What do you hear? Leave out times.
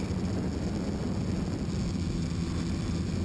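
RC ring-wing model airplane's engine running steadily, heard close up from a camera mounted on the plane.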